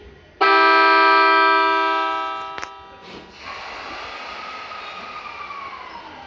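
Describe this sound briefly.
Rinkai Line 70-000 series train sounding its horn.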